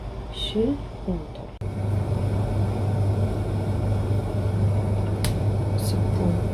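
A steady low mechanical hum with an even hiss starts abruptly about one and a half seconds in, with a few light clicks near the end as a non-stick frying pan is handled.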